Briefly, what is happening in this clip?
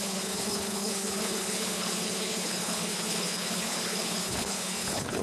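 Small quadcopter drone's electric motors and propellers humming with a steady whine.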